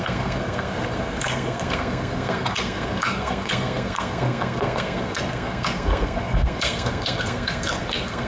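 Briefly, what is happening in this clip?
Close-miked wet chewing, sucking and lip-smacking of a person eating a whole cooked octopus.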